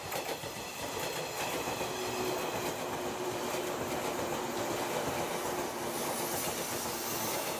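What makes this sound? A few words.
train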